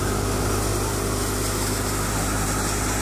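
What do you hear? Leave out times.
Tractor-driven crop thresher running steadily, its drum and fans turning with the tractor engine as dry crop plants are fed in and grain pours out.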